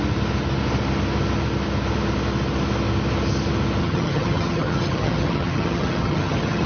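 Light propeller airplane's piston engine and propeller droning steadily, heard from inside the cabin, with a constant low hum.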